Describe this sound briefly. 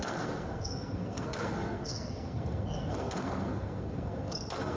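Squash rally.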